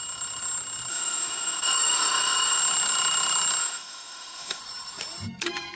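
Alarm clock ringing with a steady bell tone of several fixed pitches, louder for about two seconds from one and a half seconds in, then quieter and stopping; a few sharp button clicks follow near the end.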